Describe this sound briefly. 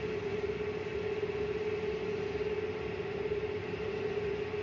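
Wood lathe running with a steady motor hum while a hand chisel cuts into the spinning wooden table leg, the cutting a continuous scraping hiss over the hum.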